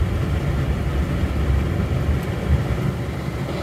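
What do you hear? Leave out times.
JR Hokkaido 721-series electric multiple unit arriving at a level crossing.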